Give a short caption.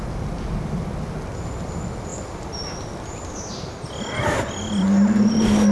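A Spanish fighting bull lowing.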